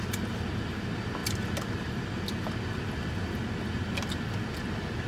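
Steady low hum of a parked car running, heard from inside the cabin, with scattered light clicks from eating with a plastic fork out of a takeout box.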